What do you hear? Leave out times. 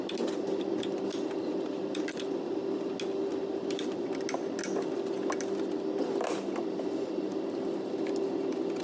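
Scattered light clicks and taps of connectors, fittings and a screwdriver being handled while refitting parts on top of a diesel engine, over a steady low hum.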